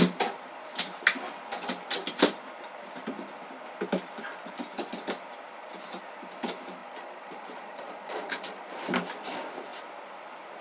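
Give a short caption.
Scattered clicks, taps and light clattering from hands-on installation work, handling the hanging parts and an aluminium stepladder. The sounds come in bunches.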